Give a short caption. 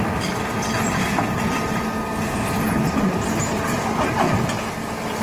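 Electric-drive Caterpillar hydraulic excavator digging rock: a steady hum from its electric motor and hydraulic pump, with the bucket scraping and rocks crunching and knocking.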